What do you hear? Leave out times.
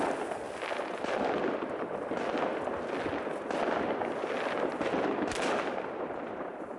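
Many fireworks and firecrackers going off at once: a dense, continuous crackle of bangs, with sharper pops standing out here and there.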